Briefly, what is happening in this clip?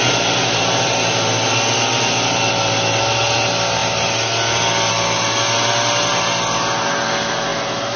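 Backpack two-stroke mist blower running steadily at high speed, blowing herbicide spray over thick grass.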